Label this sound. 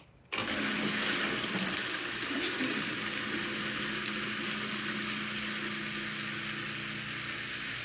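food processor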